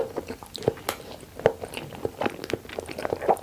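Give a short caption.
Close-miked chewing and mouth sounds of a person eating big bites of raw salmon and salmon sushi: wet smacks and many small clicks throughout.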